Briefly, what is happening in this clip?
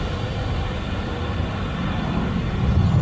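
Jet engines of a Boeing 737-800 running as it taxis along the runway.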